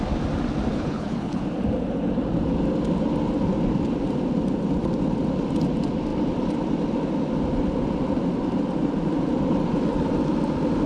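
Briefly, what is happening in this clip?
Longboard wheels rolling over pavement.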